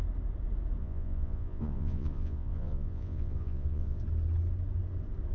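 Lorry's diesel engine running low and steady at crawling speed, heard from inside the cab as the truck rolls forward.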